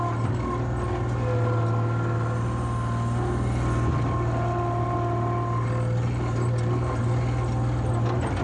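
New Holland skid steer loader running steadily as it pushes dirt with its bucket, with a higher whine over the engine note that shifts a little in pitch.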